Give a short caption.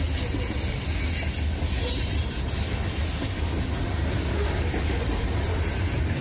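Freight cars of a manifest train rolling past: a steady, loud rumble of steel wheels on rail with scattered clicks and clacks as the wheels pass over rail joints.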